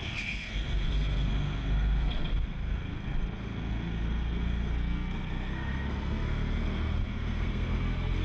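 Rental go-kart running at speed, a steady low rumble with a faint whine that rises and falls as the driver speeds up and slows, and a brief high squeal about half a second in.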